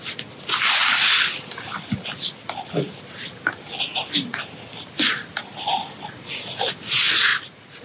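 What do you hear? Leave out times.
White Uni-ball Signo gel pen scratching and dabbing on sketchbook paper in short, faint strokes.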